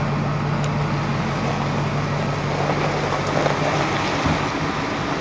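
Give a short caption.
Engine of a 4x4 pickup truck running at a steady low idle while it backs a boat trailer down a launch ramp.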